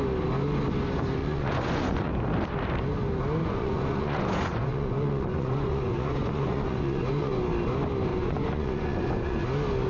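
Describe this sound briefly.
Snowmobile engine being ridden through deep snow, its pitch rising and falling over and over as the throttle is worked.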